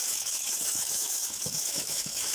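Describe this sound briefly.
Clear plastic wrapping crinkling and rustling as a microphone pop filter is unwrapped from its bag.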